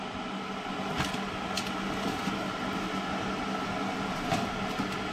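Boots being slid onto the tubes of an electric boot dryer: a few light knocks, the loudest about four and a half seconds in, over a faint steady low hum.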